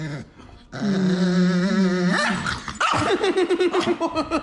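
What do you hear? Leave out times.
A Chihuahua growling in two long, wavering spells.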